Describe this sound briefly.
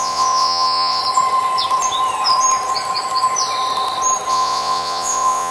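Bird chirps and rapid high trills coming and going over a steady high-pitched hum and a faint hiss.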